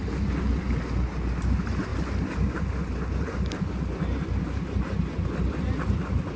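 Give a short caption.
Low, fluctuating rumble of wind buffeting the microphone, mixed with the sportfishing boat's engines idling at the dock.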